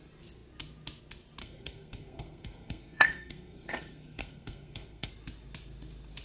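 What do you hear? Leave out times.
Stone pestle (ulekan) pounding bird's-eye chilies and garlic in a volcanic-stone mortar (cobek).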